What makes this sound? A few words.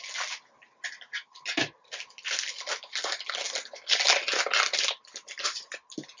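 plastic sleeve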